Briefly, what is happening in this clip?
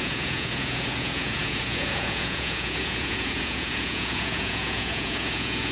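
Triple-twist pair-twisting machine for LAN cable running at speed: a loud, steady mechanical noise with a high hiss and a few even hums from the spinning bow and pulleys.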